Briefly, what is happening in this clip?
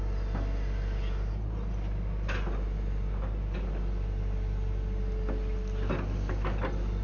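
Hydraulic excavator's diesel engine running steadily under working load, heard from the operator's cab.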